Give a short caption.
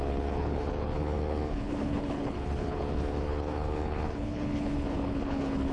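Motorcycle engine at riding speed. Its pitch climbs in several runs under acceleration, broken by brief dips at the gear changes, with stretches of steady cruising and slowly falling revs as it slows. A steady low rumble of wind runs underneath.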